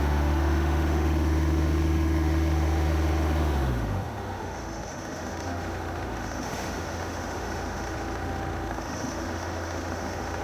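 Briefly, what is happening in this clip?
Car engine running with its alternator belt drive turning, the belt tensioner beginning to fail.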